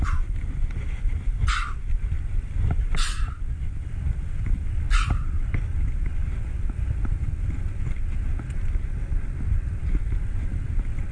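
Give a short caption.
Wind buffeting the microphone of a camera on a moving bicycle, a steady low rumble throughout.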